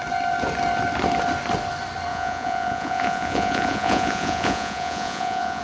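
Japanese railway level-crossing warning bell ringing steadily in repeated dings. Over it a train passes, its wheels clacking over the rail joints in groups from about half a second in until near the end.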